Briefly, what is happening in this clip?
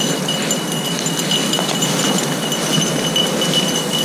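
Dry grass and brush rustling as a person pushes through it on foot, over a faint, steady high-pitched ringing tone.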